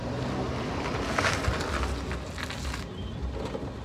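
A small Toyota sedan driving up close and pulling in to park, its tyres and engine rising to a peak about one and a half seconds in and then easing off. Faint bird chirps come in near the end.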